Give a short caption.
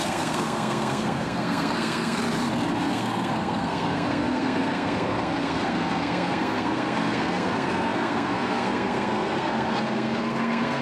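A pack of hobby stock dirt-track race cars running at racing speed, several engines overlapping, their pitch rising and falling as they work through the turns.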